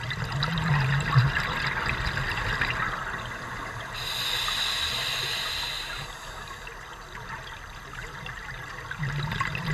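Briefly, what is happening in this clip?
Scuba diver breathing through a regulator underwater.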